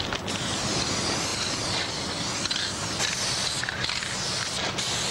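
Aerosol spray-paint can hissing in a long spray, with two brief breaks in the last couple of seconds.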